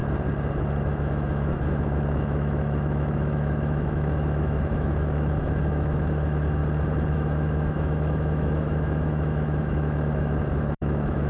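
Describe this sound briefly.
Suzuki DL650 V-Strom's V-twin engine running at a steady cruising speed, with wind and road noise.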